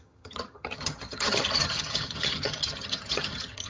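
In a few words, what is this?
ice in glass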